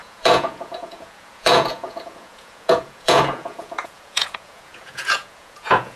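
About eight sharp knocks and taps at uneven spacing, the loudest near the start and about a third of the way in, several with a brief ring, made while finishing a coiled stainless-steel wire guard on a wooden hammer handle.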